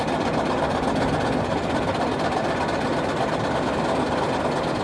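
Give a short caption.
Boat engine running steadily at a constant speed, a loud continuous drone.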